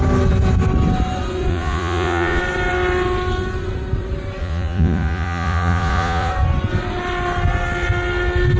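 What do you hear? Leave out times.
SAB Goblin 500 Sport electric RC helicopter in flight.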